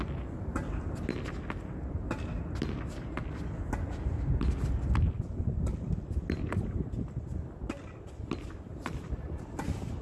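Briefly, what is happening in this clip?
A ball being hit against a wall over and over.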